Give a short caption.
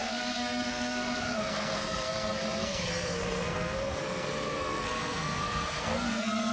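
Brushless motors and propellers of a 5-inch FPV racing quadcopter whining, the pitch rising and dipping again and again with the throttle, heard through the quad's own onboard camera.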